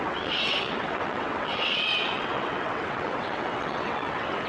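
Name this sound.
bird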